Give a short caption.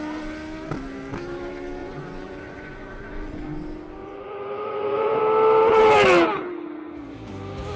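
Suzuki Hayabusa and GSX-R1000 inline-four sportbike engines at full throttle on a quarter-mile drag run. The engine note climbs in pitch and drops back at each gear change.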